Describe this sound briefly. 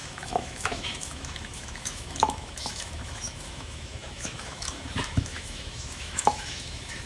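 A dog gnawing and chewing a raw bone.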